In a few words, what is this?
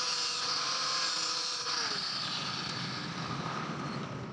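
angle grinder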